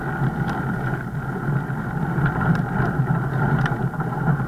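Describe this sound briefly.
Steady rumbling ride noise of a fat bike under way.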